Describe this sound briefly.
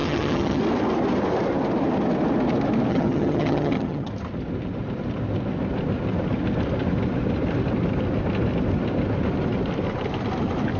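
Brushes of a Ryko Softgloss Maxx rollover car wash scrubbing the car under spraying water, heard from inside the car. The sound is loud and steady.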